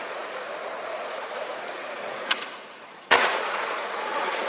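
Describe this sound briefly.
Skateboard wheels rolling on stone paving, broken by sharp wooden clacks of the board.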